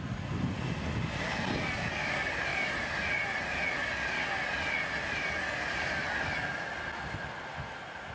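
Virgin Trains Class 390 Pendolino electric multiple unit passing at speed: steady rushing wheel-and-rail noise. About one and a half seconds in, a high whine comes in, wavering about twice a second, and it fades out near the end.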